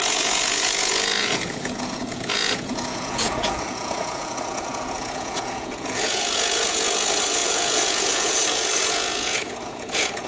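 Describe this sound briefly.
Bench drill press running, its Forstner bit boring a concealed-hinge cup hole into a wooden cabinet door and throwing chips.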